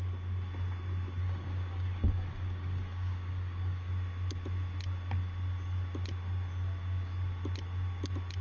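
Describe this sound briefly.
A steady low hum, with scattered sharp clicks of a computer mouse and keyboard keys as drawing commands are entered.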